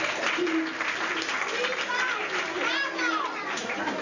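Many children's voices chattering at once in a hall, overlapping with no clear words.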